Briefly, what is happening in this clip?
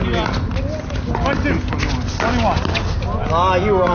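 Pickleball paddles striking a plastic pickleball during a rally.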